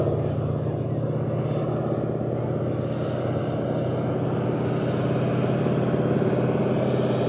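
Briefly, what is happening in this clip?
PZL M-18 Dromader crop duster's nine-cylinder radial engine and propeller on a low pass.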